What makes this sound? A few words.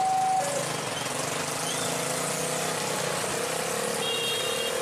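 level crossing alarm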